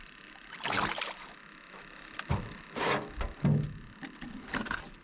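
A small acoupa caught on a jig splashing at the water's surface beside the boat as it is landed, a series of short splashes and knocks spread over a few seconds.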